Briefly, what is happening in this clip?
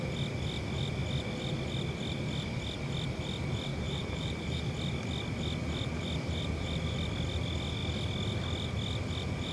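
Steady chorus of insects chirping in a rapid, even pulse at two high pitches.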